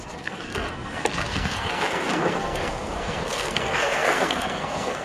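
Sea water sloshing and splashing around a stand-up paddleboard as it is paddled, with wind rumbling on the microphone.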